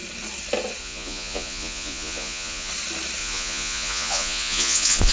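Potato rolls frying in hot oil in a wok: a faint hiss that grows into a louder sizzle near the end as the rolls are dropped in by hand, with a sharp click shortly before the end.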